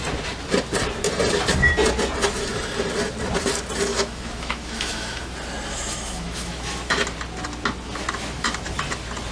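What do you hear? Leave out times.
A screwdriver working small screws out of an old radio cabinet's front panel, with one of the screws proving stubborn. The sound is scattered light clicks and scrapes of metal and handling.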